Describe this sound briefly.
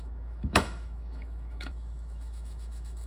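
A silicone pastry brush rubbing oil over the seaweed of a kimbap roll in quick repeated strokes, over a steady low hum.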